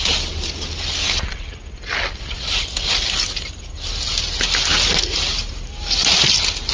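Grass and feathery shrub stems rustling and crackling as a hand pushes them apart, in several bursts with a few sharp snaps.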